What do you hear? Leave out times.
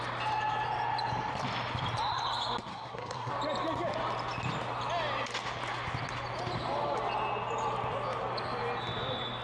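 Indoor volleyball hall ambience: irregular thuds of balls being struck and hitting the floor, short sneaker squeaks on the court and indistinct players' voices, over a steady low hum.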